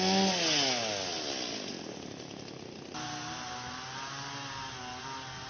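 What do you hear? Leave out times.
Chainsaw cutting through the roots of an uprooted tree.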